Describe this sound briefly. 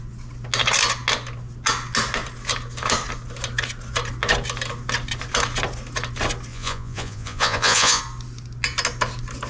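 Phillips screwdriver turning out the metal mounting screws of a CPU cooler: irregular light metallic clicks and taps, with a few louder clicks, over a steady low hum.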